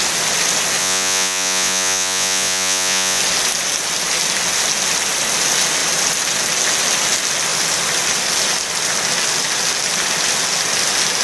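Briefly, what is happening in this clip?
Heavy rain falling on a swimming pool and wet paving, a steady hiss.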